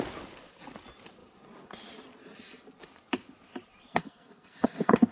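Plastic sled loaded with a dead black bear dragged through dense brush: leaves and stems rustling and scraping against it, with a few sharp cracks and knocks in the second half and a quick cluster of them near the end.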